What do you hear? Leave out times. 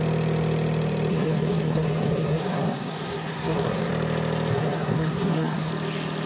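Smart ForTwo 451's three-cylinder petrol engine idling steadily just after a start, with its exhaust blowing from leaks at the earlier welded repairs to the flexi section.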